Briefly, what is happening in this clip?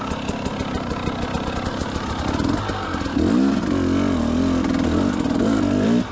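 Motorcycle engine running under way, revving up and down again and again as the throttle is opened and closed.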